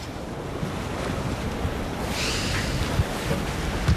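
Ocean surf: a steady rush of waves on a shore, with one wave washing in more loudly a little past halfway.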